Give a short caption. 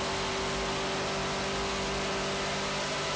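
Loud Ford Scorpio engine held at high revs during a burnout, tyres spinning and smoking on the tarmac. The engine note stays steady.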